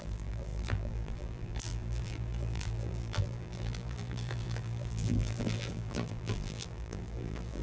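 Trading cards being sorted by hand and the stack set down on a table mat: light card handling with a few sharp clicks spread through, over a steady low hum.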